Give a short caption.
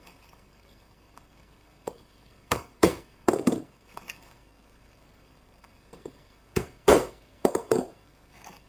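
A wooden mallet tapping small wooden clamp parts together on a board.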